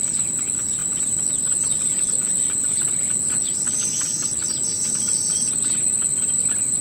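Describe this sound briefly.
Steady high-pitched insect drone, as from crickets, running throughout.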